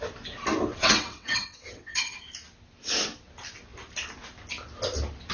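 Metal spoons clinking and scraping against ceramic bowls in a string of short, irregular clicks, with the mouth sounds of two people eating.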